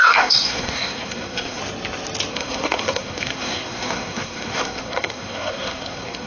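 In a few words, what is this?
magpie-jay, badger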